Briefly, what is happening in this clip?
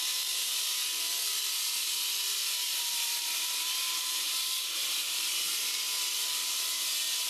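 Dr Bender electric diamond handsaw on 32-amp three-phase power cutting into reinforced concrete: a loud, steady grinding hiss over a high motor whine.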